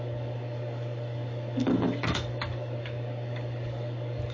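A steady low hum, with a quick cluster of sharp knocks and clicks about one and a half seconds in and a faint tap near the end.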